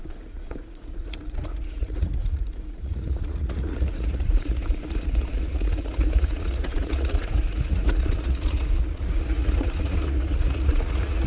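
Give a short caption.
Diamondback Sync'r mountain bike riding a dirt trail.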